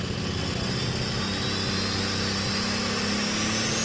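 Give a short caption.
Case International Light Super Stock pulling tractor's turbocharged engine running hard under load from the sled.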